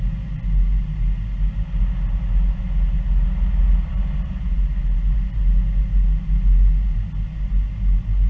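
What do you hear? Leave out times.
Low, steady rumble of a car driving slowly, heard from inside its cabin: engine and tyre noise with gentle swells in loudness.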